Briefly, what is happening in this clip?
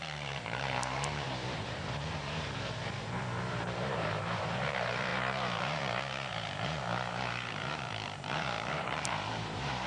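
Off-road motorcycle engine noise, revving up and down as the pitch wavers.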